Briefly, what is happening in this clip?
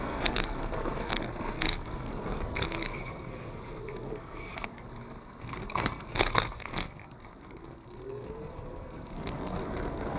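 Wind rushing over the microphone with engine and road noise while riding a motorcycle.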